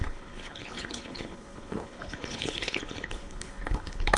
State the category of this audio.
Sound effects > Human sounds and actions